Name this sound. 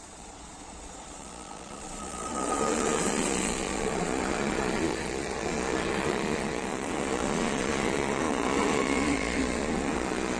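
train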